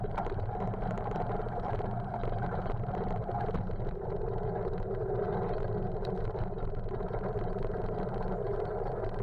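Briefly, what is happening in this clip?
Bicycle riding over a rough dirt path, heard from a camera in a housing fixed to the bike: a steady rumble of tyres and wind with many small rattles and knocks over bumps.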